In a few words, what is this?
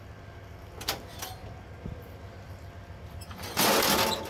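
train door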